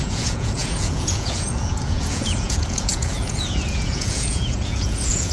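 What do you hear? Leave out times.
Footsteps of a walker and a leashed dog on an asphalt path, over a steady low rumble.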